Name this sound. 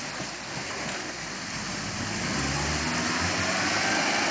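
vehicle engine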